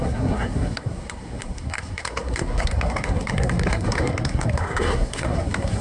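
Strong wind buffeting the microphone in gusts of 70–80 km/h, with a run of irregular sharp clicks and taps and a voice in the background.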